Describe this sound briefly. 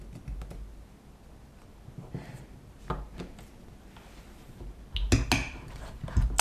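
Intermittent knocks, clunks and clicks of leatherwork at a table, among them a Craftool Pro hand press setting a snap fastener in a leather knife sheath.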